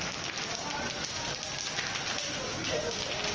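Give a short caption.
Wooden houses fully ablaze: the steady rush of a large fire with dense, constant crackling and popping of burning timber. Faint voices can be heard behind it now and then.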